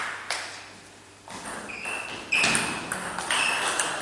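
Table tennis rally: the celluloid ball clicking off the bats and pinging on the table, a quick run of sharp clicks that starts about one and a half seconds in.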